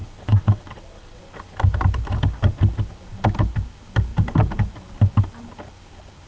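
Computer keyboard typing: keystrokes clatter in short irregular runs with brief pauses between them.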